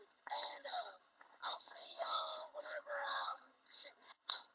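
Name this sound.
compound bow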